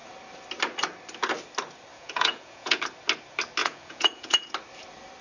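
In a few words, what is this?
lathe gears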